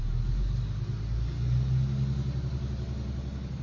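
A motor vehicle's engine gives a low rumble that swells to its loudest about two seconds in and then fades.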